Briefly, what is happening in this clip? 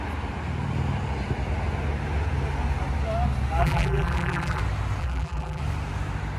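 Road traffic.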